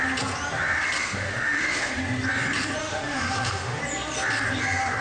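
Crows cawing repeatedly, with light clicks of a knife slicing vegetables against a wooden board.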